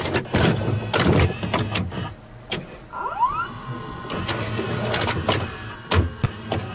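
VHS video cassette recorder mechanism loading and starting to play a tape: a series of mechanical clicks and clunks over a faint hum, with a short rising motor whine in the middle and the two loudest clunks close together near the end.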